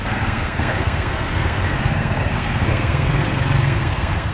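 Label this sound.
engine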